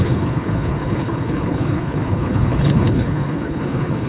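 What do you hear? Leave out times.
Steady engine and tyre noise of a car driving along a highway, heard from inside the cabin, with a few faint, brief clicks.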